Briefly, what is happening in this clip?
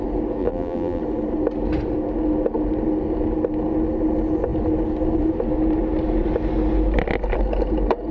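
Steady ride noise of a bike rolling along a paved road, heard through a bike-mounted GoPro: a constant hum over a low rumble.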